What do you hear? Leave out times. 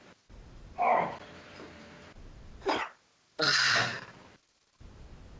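A person acting out being sick: about four short, separate gagging and retching noises with pauses between them.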